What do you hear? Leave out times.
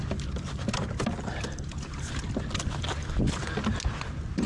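Irregular knocks and clunks of fishing gear being handled aboard a kayak, over a steady low rumble.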